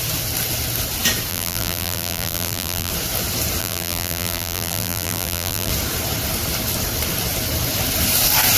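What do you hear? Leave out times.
Chopped onions, curry leaves and ginger-garlic paste sizzling in hot oil in a non-stick pan as they are sautéed. A steady frying hiss is broken by the scrape of a wooden spatula stirring them, with a few sharp knocks of the spatula against the pan.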